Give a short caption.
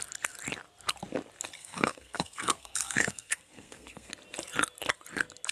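Close-miked biting and chewing of brittle pieces of roasted clay pot coated in cream: dense, irregular crunches.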